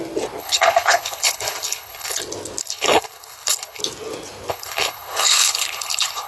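Crispy chicharon (deep-fried pork rind) crackling as it is handled, with a couple of sharp crackles about a second in, then a loud crunch about five and a half seconds in as a piece is bitten.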